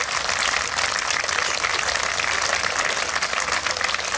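Applause from a group of people: a steady, even patter of clapping.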